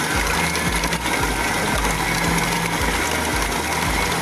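Electric stand mixer running at high speed, its whisk beating egg whites with cream of tartar in a stainless steel bowl: a loud, steady mechanical whirr. The whites are still at the frothy stage, being whipped toward meringue.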